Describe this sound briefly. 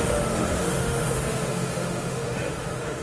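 City street traffic ambience: a steady hum of vehicles with an engine idling, and faint, indistinct voices of passersby.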